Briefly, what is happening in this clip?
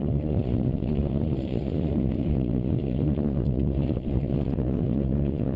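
Steady loud rumble and rattle of a mountain bike rolling fast over a loose, rocky gravel trail: knobbly tyres on stones and the bike jolting over the rough surface.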